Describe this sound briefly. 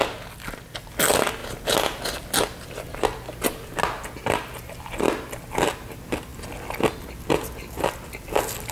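Crispy pork belly skin bitten and chewed close to the microphone.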